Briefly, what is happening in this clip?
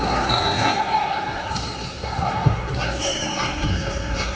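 Basketball game in a gym: the ball dribbling and bouncing on the hardwood floor, sneakers squeaking and players calling out, echoing in the large hall.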